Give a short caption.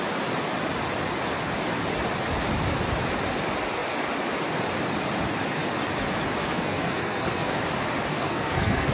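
A rocky foothill creek rushing over boulders and small rapids close by, a steady, even rush of water.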